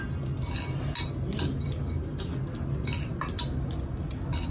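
A crumbly sev-and-spice filling mixed by hand in a glass bowl: irregular sharp clinks against the glass, about a dozen, over a low steady hum.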